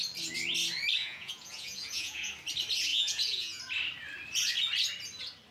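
A flock of caged lovebirds chattering: many high chirps and short squawks overlapping without a break.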